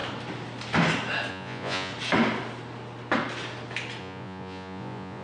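A removed truck door being set down on a metal stand: a series of about six metallic clanks and knocks over a few seconds, each ringing briefly.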